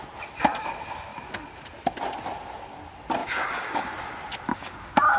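Green low-compression tennis ball being struck by rackets and bouncing on the court during a rally: a series of sharp knocks about a second apart, with shoes scuffing and sliding on the court surface.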